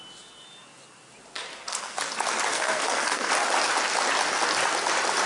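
Recorded applause, a crowd clapping, that starts about one and a half seconds in after near quiet, swells quickly and holds steady.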